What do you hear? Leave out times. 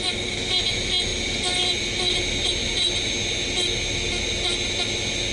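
Small handheld rotary tool running with a steady high whine.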